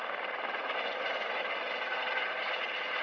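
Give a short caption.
Airbus Helicopters H130's turboshaft engine and rotors on approach and landing.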